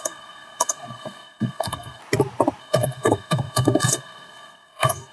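Typing on a computer keyboard, with mouse clicks: irregular runs of quick key clicks for about four seconds, then a single click about a second later.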